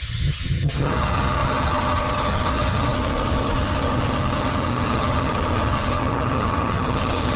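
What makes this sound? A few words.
spray gun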